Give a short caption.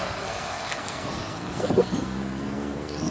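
Volvo B8RLE diesel bus passing close and driving away.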